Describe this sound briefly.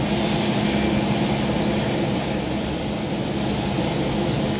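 Steady mechanical hum of a running motor or engine.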